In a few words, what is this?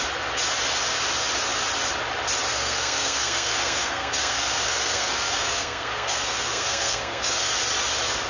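spray gun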